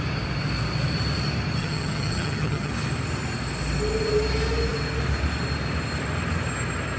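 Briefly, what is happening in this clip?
Model trains running on the track.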